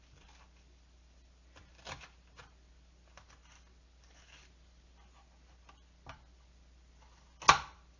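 Hands scooping seeds and stringy pulp out of a halved butternut squash: faint scraping and small clicks, with a soft knock early and two sharp, loud knocks near the end.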